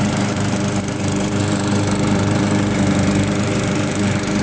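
Briggs & Stratton push-mower engine running steadily at a constant speed.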